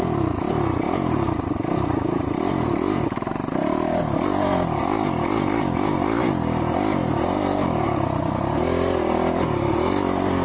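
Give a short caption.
Honda CRF250X dirt bike's 250 cc four-stroke single-cylinder engine being ridden, revving up and down as it accelerates and shifts.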